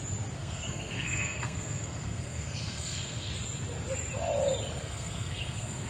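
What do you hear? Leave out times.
Birds calling in forest.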